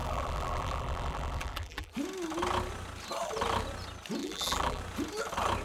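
Small motor of a miniature model tractor running steadily, then stopping about two seconds in. A few short hums and grunts of a person's voice follow.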